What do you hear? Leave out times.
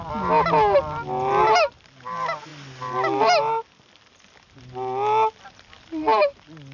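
Canada goose honks and clucks in quick runs, the notes breaking sharply upward in pitch.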